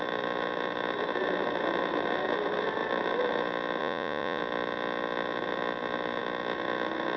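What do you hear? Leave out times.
Marc Pathfinder NR-52F1 multiband receiver tuned to long wave, its speaker giving steady static and buzzing interference, with faint whistles sliding up and down as the tuning knob is turned. The weak 257 kHz beacon being searched for does not come through.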